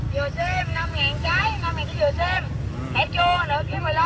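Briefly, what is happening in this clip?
Market crowd chatter: overlapping voices of vendors and shoppers talking and calling out, over a steady low rumble.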